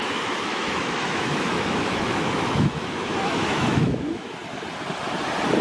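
Surf breaking steadily on a sandy shore, with wind buffeting the microphone; the wind noise eases for a moment a little after four seconds in.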